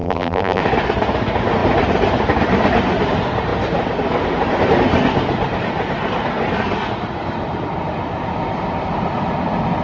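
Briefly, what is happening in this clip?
A diesel-hauled express train passing close by at speed.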